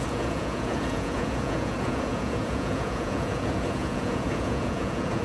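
Malkit combine harvester running steadily, its engine and machinery going while the unloading auger discharges grain into a tractor trolley.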